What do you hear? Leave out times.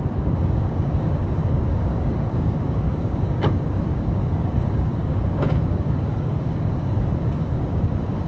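Steady roar of cabin noise inside an Airbus A350 on approach with its landing gear down, from its Rolls-Royce Trent XWB engines and the airflow.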